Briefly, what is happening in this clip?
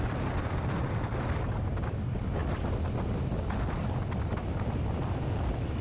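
Steady, loud wind buffeting on the microphone of a motorcycle-mounted camera at highway speed, a heavy low rumble with the motorcycle's engine and road noise beneath it.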